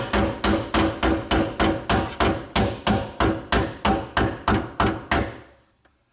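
A hammer strikes the lugs of a garbage disposal's metal mounting ring in a steady run of ringing blows, about three to four a second, to turn the ring and lock the disposal tight onto the sink flange. The hammering stops about five and a half seconds in.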